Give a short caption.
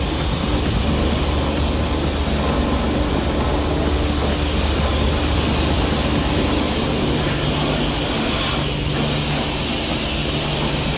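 High-pressure car-wash lance spraying water onto a kayak on a car roof: a steady loud hiss with the wash station's pump humming underneath. Some of the spray strikes the camera housing.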